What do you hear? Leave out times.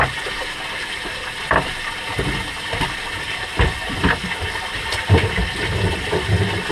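Water sloshing and gurgling around a drifting fishing boat, with scattered sharp knocks and clunks on deck.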